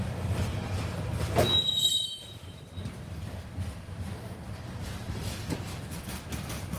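Freight train of container-carrying flatcars rolling past with a steady low rumble. About two seconds in, a wheel gives a brief high-pitched squeal. Faint repeated clicks from the wheels come through in the second half.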